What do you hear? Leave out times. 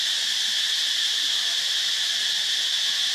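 Steady, high-pitched insect chorus: a continuous shrill drone at two fixed pitches that never breaks.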